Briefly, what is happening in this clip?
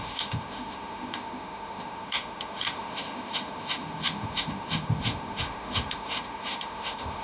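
Scattered small clicks and light knocks of a plastic computer case fan and its wires being handled and fitted into a bench power supply's sheet-metal chassis.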